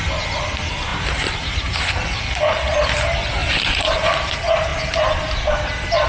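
A dog barking, a run of short barks starting about two and a half seconds in and lasting some four seconds, with a sharp click among them.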